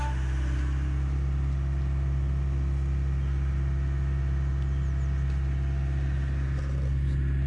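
Diesel engine of a piece of heavy construction equipment running steadily at constant speed, an even low drone.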